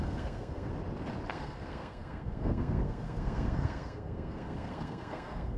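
Wind buffeting a GoPro's microphone on a fast ski run, with skis hissing and scraping over chopped-up spring snow. The rush swells and fades with the turns, loudest near the end.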